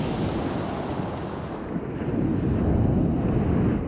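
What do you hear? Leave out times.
Ocean surf breaking and washing up the beach, swelling and easing wave by wave, with wind buffeting the microphone.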